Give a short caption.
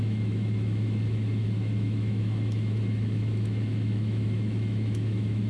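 Steady cabin noise inside a Boeing 777-300ER over the wing, its GE90-115B turbofans at idle while taxiing: a loud low hum under a rushing noise, with a thin steady high whine.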